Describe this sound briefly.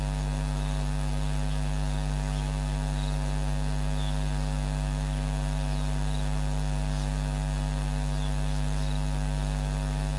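Steady electrical mains hum: a stack of unchanging low tones that does not vary. A few faint, short high chirps are scattered through it.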